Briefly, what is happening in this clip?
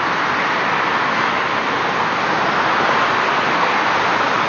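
Boeing 737-800's CFM56 jet engines making a steady rushing roar as the airliner lands and rolls out, swelling and easing gently a few times.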